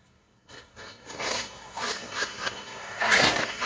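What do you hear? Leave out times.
Hobao Hyper ST Pro brushless RC truck's electric motor whining through several bursts of throttle, its pitch rising with each acceleration.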